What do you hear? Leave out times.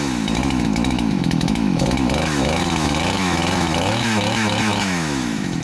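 Neo-Tec two-stroke chainsaw running just after being started from a flooded state, its throttle blipped over and over so the engine note rises and falls.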